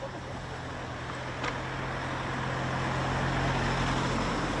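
A car engine running close by, steady and getting louder over the first four seconds, with one sharp click about one and a half seconds in.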